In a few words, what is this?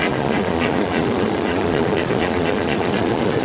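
honeybees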